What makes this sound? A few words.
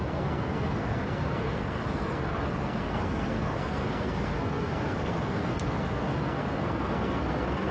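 road traffic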